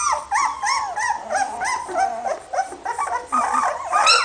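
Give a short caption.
Two-week-old Hovawart puppies whimpering and squeaking without a break, many short high calls overlapping and rising and falling in pitch.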